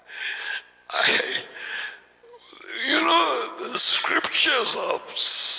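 A man's voice: a few breathy, gasping puffs of laughter, then voiced talk from about halfway through.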